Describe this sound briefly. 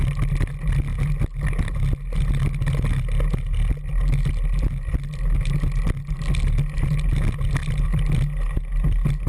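Constant low rumble and rattling picked up by a handlebar-mounted GoPro Hero2 as a mountain bike rolls over a rocky trail, with frequent knocks from the tyres striking stones and wind on the microphone.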